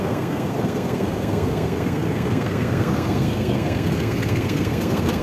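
Water released from a dam rushing through a small canal in fast white water: a steady, even rushing noise.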